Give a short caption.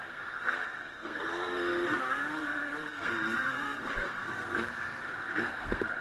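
1989 Honda CR250's single-cylinder two-stroke engine under hard riding, revs climbing and falling again and again.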